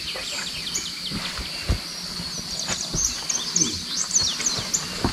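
Birds chirping in many short, quick falling notes over a steady high insect drone, with a couple of soft thumps.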